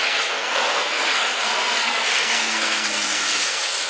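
Single-engine turboprop plane flying low overhead as it comes in to land, its engine and propeller noise loud and steady, with a low propeller hum standing out in the middle as it passes.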